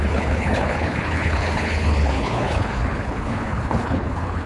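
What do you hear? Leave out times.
A car driving past on the road.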